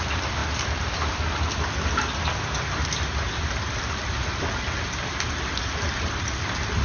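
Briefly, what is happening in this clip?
Steady rain falling, the patter of drops on pavement and gravel with many small individual drop ticks. The rain is not heavy.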